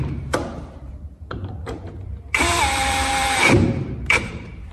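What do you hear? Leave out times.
Power drill running in short bursts.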